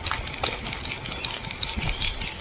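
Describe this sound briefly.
A dog's paws trotting on a gravel road: a quick, irregular pattering of light crunches over a low rumble.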